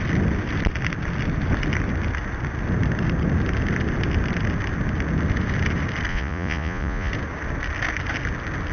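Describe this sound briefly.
Wind buffeting the microphone of a bike-mounted camera over the rumble of mountain-bike tyres rolling on tarmac.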